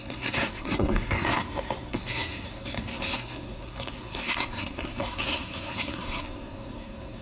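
Trading cards being handled: faint, irregular rustling and flicking of card stock as cards are put down and a handful picked up and fanned out, with one sharper knock about a second in.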